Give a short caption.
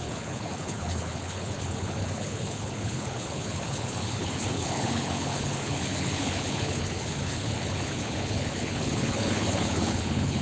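Heavy rain pouring down and splashing on pavement in a steady hiss.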